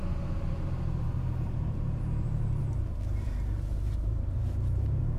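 Steady low engine rumble with a haze of higher noise and no distinct revving.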